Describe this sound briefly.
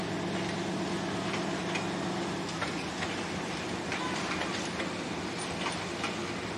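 Narrow-gauge diesel locomotive's engine running under load as it hauls its coaches past.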